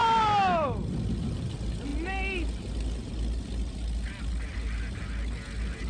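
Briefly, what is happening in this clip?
Model aircraft engine running in the air as the plane spins down after losing its right wing.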